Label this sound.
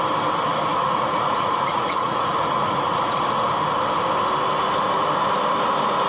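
ferry engine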